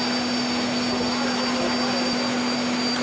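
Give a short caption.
SKX-CNC-1200 aluminium profile CNC drilling and milling machine running with a steady mechanical hum and a constant tone, over an even background noise.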